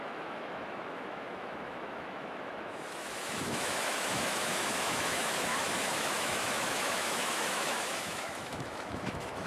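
Steady rushing noise, then from about three seconds in the louder, brighter rush of a fast glacial mountain stream tumbling over rocks, lasting about five seconds before falling back to the quieter rush, with a few small clicks near the end.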